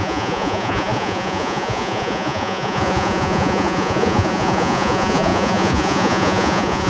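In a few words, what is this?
waterfall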